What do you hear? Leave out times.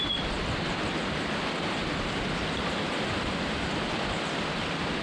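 Steady rushing of creek water running high after rain.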